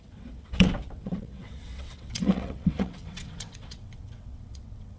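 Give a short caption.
Metal clicks and knocks from a hand lever battery-cable lug crimping tool being handled: its die setting is turned and a copper lug on a heavy cable end is fitted into its jaws.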